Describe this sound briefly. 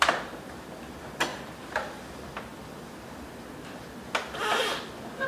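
Sharp clicks and knocks of hands and a tool working on a stage piano's panel: about five separate strikes, the first the loudest.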